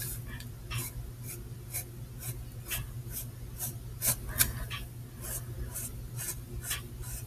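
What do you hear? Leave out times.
Pencil scratching on a sheet of paper in short, quick sketching strokes.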